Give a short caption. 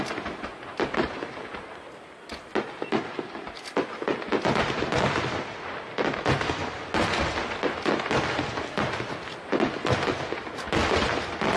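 Fireworks display.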